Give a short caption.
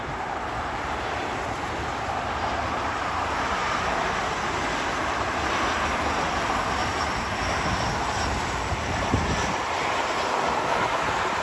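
Twin turbofan engines of a Delta Connection Embraer regional jet on final approach with gear down: a steady jet rush and rumble that grows slowly louder as the plane comes nearer.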